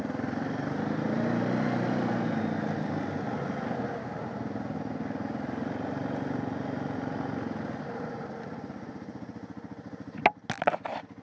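Honda 500 ATV's single-cylinder four-stroke engine running under way, the engine note rising and then easing off as it rides on and fades. A few sharp knocks near the end.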